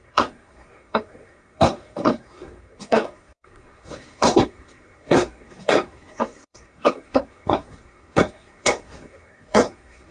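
Hockey stick blade striking an orange stickhandling ball during a backhand pull, reach-and-catch drill: a series of sharp clacks at an uneven pace, about two a second.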